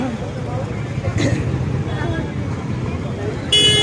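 Busy street-market background: traffic rumble and crowd chatter, with a vehicle horn honking loudly near the end.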